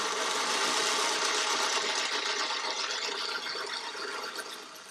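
OO gauge model locomotive (an OO Works Adams Jubilee 0-4-2) running at full speed on a rolling road: a steady whirring rattle of motor, gears and wheels on the rollers. Much of the noise comes from the heavy, unsprung locomotive pressing down onto rollers with no underbase. The noise fades away near the end as the locomotive is lifted off the rollers.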